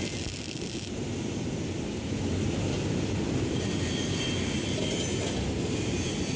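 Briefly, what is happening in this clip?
Steady hiss of electric arc welding, a continuous even noise with no pitch to it.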